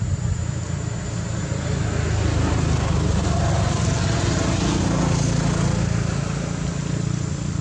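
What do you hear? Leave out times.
A motor vehicle passing close by.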